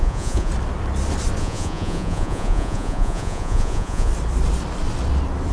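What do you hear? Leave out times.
A cloth damp with methylated spirits rubbed back and forth over the lacquered wooden top of a radio cabinet, in a solvent test of the finish.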